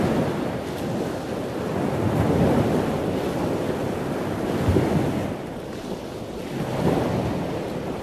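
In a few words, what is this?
rushing noise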